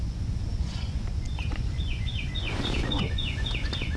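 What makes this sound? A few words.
bird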